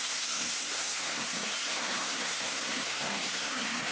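Steady hiss of sugar and water boiling and sizzling in a hot wok, stirred with a metal spatula as it turns into a bubbling syrup.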